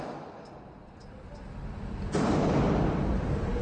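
The echo of a 9mm shot from a Stoeger STR-9 pistol dies away in an indoor range. About two and a half seconds in comes a second sudden loud bang, followed by steady noise.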